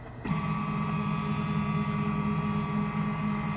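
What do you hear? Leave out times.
Stepper motor of a lab robot's lead-screw gantry driving the carriage along.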